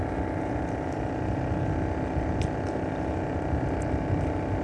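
Boat engine running steadily, an even low hum with no change in speed.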